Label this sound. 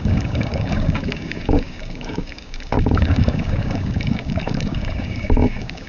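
scuba bubbles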